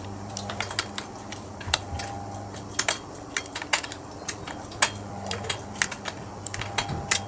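Light, irregular metallic clicks and ticks of a hex key turning in screw heads and of small screws and spring washers being handled while fastening an electric unicycle's pedal bracket.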